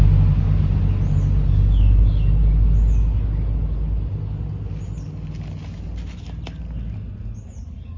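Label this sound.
birds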